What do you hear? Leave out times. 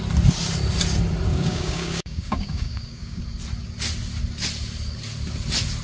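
Machete blade scraping and chopping through dry grass, weeds and soil in irregular strokes, the blade striking the ground with sharp scrapes and knocks.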